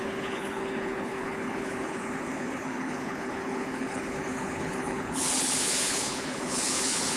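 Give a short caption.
Metro train's traction motors whining down in pitch as it brakes to a stop at the platform, settling into a steady electrical hum.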